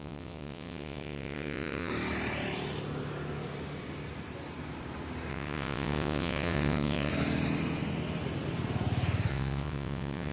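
Road traffic passing close by: several vehicles, motorbikes among them, go past one after another, each swelling and fading over a steady low engine rumble.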